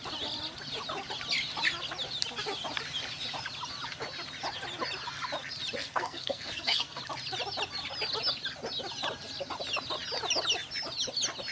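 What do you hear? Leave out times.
A flock of chickens clucking and calling, many short high calls overlapping without a break.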